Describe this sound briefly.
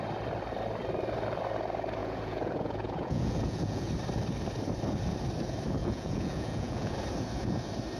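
Military utility helicopter lifting off and climbing away, its rotor beating fast and loud over the turbine's steady run.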